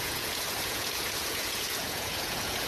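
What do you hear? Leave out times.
Heavy rain pouring steadily onto paving stones, with scattered sharper ticks of nearer drops striking hard surfaces.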